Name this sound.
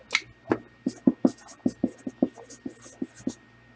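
handling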